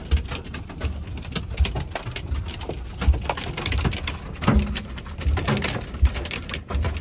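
Hail and rain pelting the metal roof and windshield of a Ram ProMaster camper van, heard from inside the cab: a dense, irregular patter of hard clicks with heavier knocks mixed in. The hail is getting heavier and bigger.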